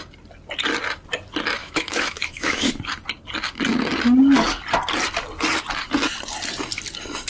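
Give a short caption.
Close-up eating sounds: noodles slurped with chopsticks and fried chicken being bitten and chewed, in irregular short bursts.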